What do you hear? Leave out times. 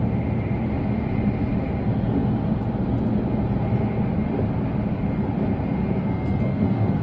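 Steady running noise heard inside a car of an E5-series Shinkansen travelling at speed: an even low rumble with a faint steady high whine above it.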